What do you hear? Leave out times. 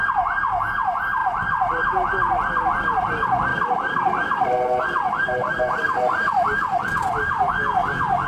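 Ambulance siren heard from inside the cab.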